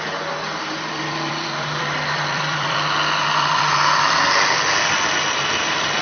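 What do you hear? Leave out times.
Märklin H0 model train running on Märklin K-track.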